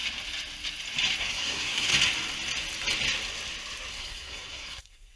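Sanitation garbage truck with a front snow-plow blade driving past on a slushy street: a steady hiss of the plow and tyres pushing through slush over a low engine rumble, swelling a few times as it nears. The sound cuts off shortly before the end.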